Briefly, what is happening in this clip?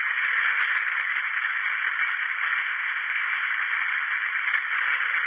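Radio static: a steady hiss of white noise from a radio tuned off-station, thin and without bass as through a small speaker.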